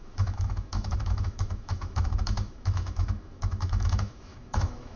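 Computer keyboard typing in quick bursts of keystrokes, a terminal command being entered, with one sharper key press near the end.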